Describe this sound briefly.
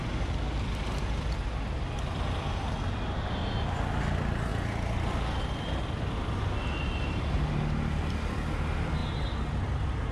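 Royal Enfield Himalayan's single-cylinder engine running, mixed with street traffic.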